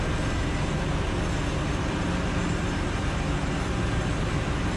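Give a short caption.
Loud, steady drone of running engine-room machinery on a ship, dense and unbroken with a few steady hum tones.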